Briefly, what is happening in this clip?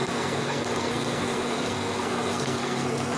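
Vegetable pancake frying in oil in a pan: a steady sizzling hiss with a few faint pops. A faint steady hum runs underneath.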